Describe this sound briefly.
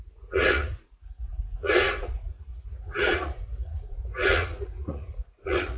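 A person blowing up an inflatable vinyl raft by mouth.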